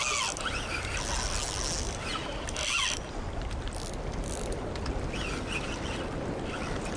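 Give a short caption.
Loose rounded stones on a cobble shore clacking and clinking against each other in scattered bursts.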